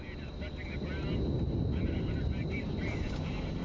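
Wind of a nearby tornado: a low, steady rushing noise that grows louder about a second in, with faint shouting voices over it.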